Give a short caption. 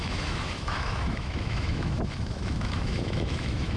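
Wind buffeting the microphone and skis running over snow during a downhill ski run: a steady rushing noise with a heavy low rumble.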